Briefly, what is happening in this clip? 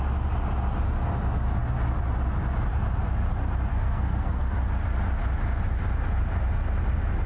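Car engine and tyre noise at highway speed, heard from inside a moving car's cabin as a steady low drone.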